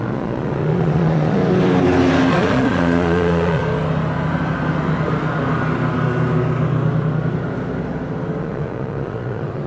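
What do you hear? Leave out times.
Road traffic: motor vehicles driving past on the street, their engine hum swelling and fading.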